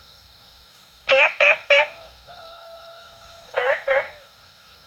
Frogs chirping, Ecological pool, Early morning, Chicken sounds
Zoom H2n MS+XY
Puli Township, Nantou County, Taiwan